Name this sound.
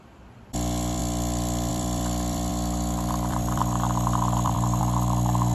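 espresso machine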